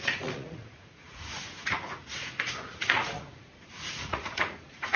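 Paper rustling as the pages of a textbook are turned and handled, a string of short swishes and crinkles.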